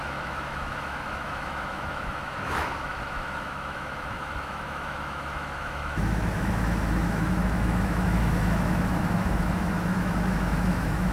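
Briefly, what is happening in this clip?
Mercedes-Benz eActros battery-electric truck driving with no combustion engine: a steady hum of tyres and electric drive.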